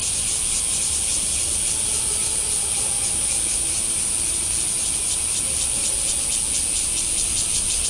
Ln., Sec., Yimin Rd., Xinpu Township - Near the tunnel
Near the tunnel, birds call, Cicadas sound, High speed railway, The train passes through, Zoom H6 XY
Hsinchu County, Taiwan, August 2017